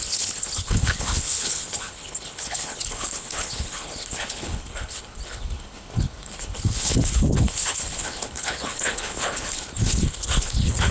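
A bulldog close to the microphone, breathing and snuffling as it jumps up and paws, with scuffs and rustles of dry leaves and dirt. A louder, low-pitched dog sound comes about two-thirds of the way in.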